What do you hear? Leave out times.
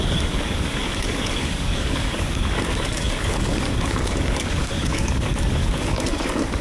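Orbea Alma hardtail mountain bike ridden over a bumpy dirt and grass trail: a steady rumble of tyres and wind on the microphone.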